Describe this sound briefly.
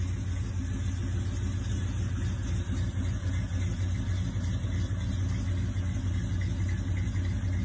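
1957 Chevrolet 210 sedan delivery's 350 small-block V8 idling steadily.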